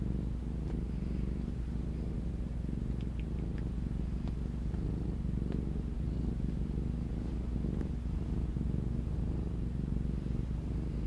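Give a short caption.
A domestic cat purring steadily up close.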